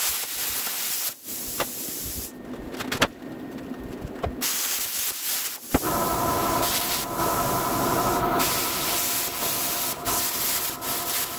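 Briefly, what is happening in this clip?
Plasma cutter cutting through a rusty steel Jeep frame: a loud rushing hiss of air and arc.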